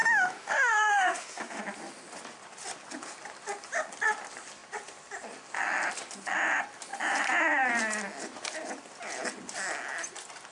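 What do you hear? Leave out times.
Young puppies whimpering and yelping as they wrestle.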